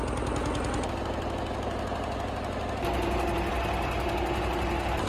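Boat engine of a wooden motorboat running steadily under way, a rhythmic knocking throb, with water churning in the wake. The sound changes abruptly about a half and two and a half seconds in.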